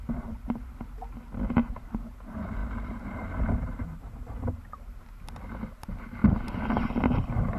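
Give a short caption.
Muffled underwater noise picked up by a submerged camera: a steady low rumble of moving water with frequent irregular knocks and clicks.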